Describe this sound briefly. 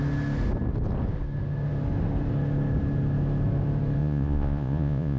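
Outboard motor of a small aluminium fishing boat running steadily under way, with a thin whine above the engine note.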